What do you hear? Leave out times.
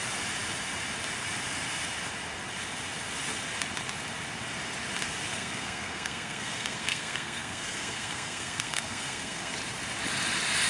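Cutting Edge Fireworks "Yare's" ground fountain spraying sparks with a steady hiss.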